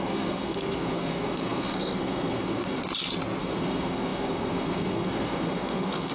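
Small metallic clicks from a steel needle holder being worked while tying sutures, with a brief louder clicking rattle about three seconds in, over a steady low room hum.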